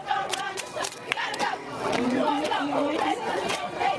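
A crowd of children shouting and chattering at once, many high voices overlapping, with sharp clicks scattered throughout.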